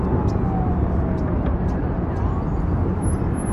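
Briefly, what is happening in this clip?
Outdoor traffic ambience: a steady low rumble of road noise.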